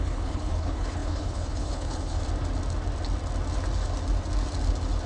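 Steady low rumble of an idling diesel truck engine, with onions frying in a pot on a portable burner and sizzling under it.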